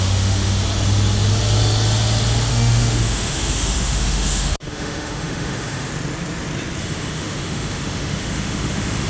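Heavy truck's diesel engine running low and steady as it pulls through a turn, then easing off. There is a brief high hiss, and a sudden cut about five seconds in, after which there is quieter road traffic noise.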